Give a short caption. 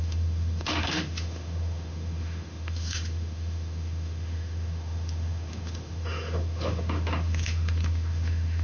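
A plastic piping bag of soft clay being handled, with scissor snips cutting its tip and a few sharp clicks and crinkles scattered through, over a steady low hum.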